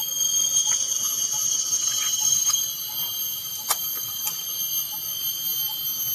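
Insects droning faintly in several steady high tones, with a few light clicks and taps from hand work, the sharpest about three and a half seconds in.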